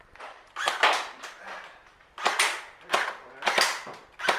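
Airsoft gun shots: five sharp pops, irregularly spaced, each with a short echo trailing off.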